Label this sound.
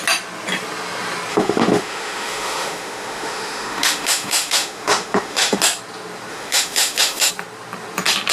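hammer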